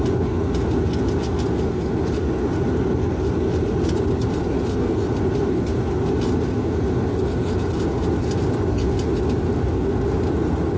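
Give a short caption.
Steady airliner cabin noise on the descent: a deep drone of engines and airflow.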